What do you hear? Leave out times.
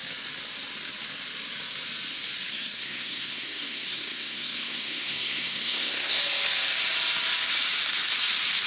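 N gauge model Odakyu Romancecar running past on curved track: a hissy rolling noise of metal wheels on rail and the small motor.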